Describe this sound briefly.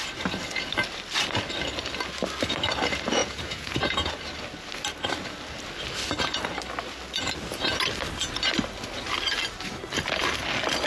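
Metal hand digging tools scraping and striking dry, stony soil, with stones clinking against the metal and loose dirt rattling in irregular knocks and scrapes.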